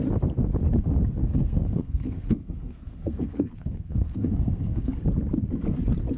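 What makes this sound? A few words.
wind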